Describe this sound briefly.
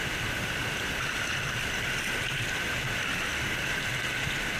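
Whitewater rushing and splashing around a kayak running a river rapid, with occasional paddle splashes.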